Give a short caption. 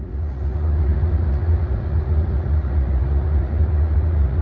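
Inside a coach bus cruising at highway speed: a steady low rumble of engine and road noise with a faint steady hum above it.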